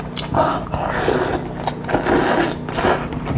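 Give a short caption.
A person eating braised pork back-bone meat close to the microphone: irregular wet chewing and biting noises with a few sharp clicks.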